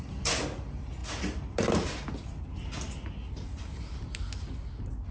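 A few sharp metallic clicks and knocks from a Baldwin mortise lock body and a screwdriver being handled on a workbench, the loudest a short clatter about one and a half seconds in, over a low steady hum.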